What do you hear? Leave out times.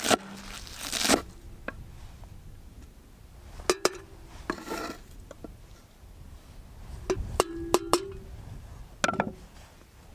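Fresh spinach being chopped with a broad-bladed knife on a wooden cutting board.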